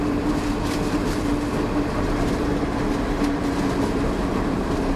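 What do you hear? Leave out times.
Truck cab noise at highway cruising speed: a steady engine drone over tyre and wind rumble.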